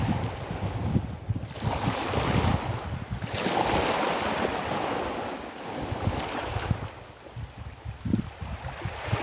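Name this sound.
waves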